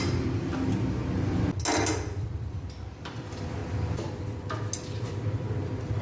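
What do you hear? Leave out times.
Steel press bar and bearing race clinking and knocking against the cast truck wheel hub as they are set in place under a hydraulic press.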